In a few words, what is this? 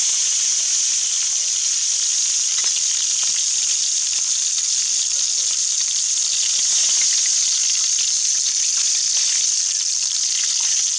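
frying food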